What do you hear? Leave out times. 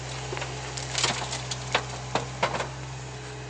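John Deere compact excavator's diesel engine running steadily under load while its bucket digs into and dumps a pile of dirt and rock.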